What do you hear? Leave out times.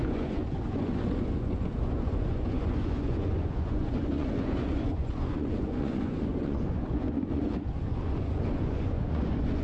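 Wind rushing over the microphone of a skier's camera on a downhill run, with skis scraping over firm, groomed snow.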